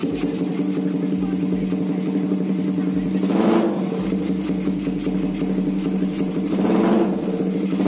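Suzuki Satria FU 150 single-cylinder four-stroke engine idling steadily, blipped three times, about three seconds in and twice near the end, each rev rising and falling back quickly. It runs on a freshly fitted TDR racing spark plug with the carburettor re-tuned: the idle holds even and the revs pick up at once without bogging.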